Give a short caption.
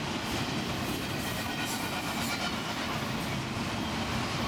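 Double-stack intermodal freight cars rolling past at fairly high speed: a steady, dense noise of steel wheels running on rail, with faint wavering high tones from the wheels.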